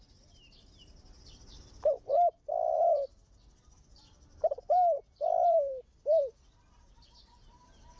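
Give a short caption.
Male spotted dove giving its lure call to a female.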